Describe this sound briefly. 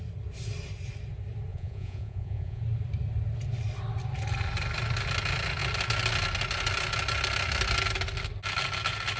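Small plastic clicks and knocks as the plastic chassis, gearbox and wheels of a toy RC car are handled and fitted together, over a steady low hum.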